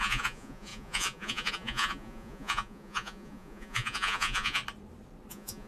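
Computer keyboard typing in several short bursts of keystrokes, with pauses between them.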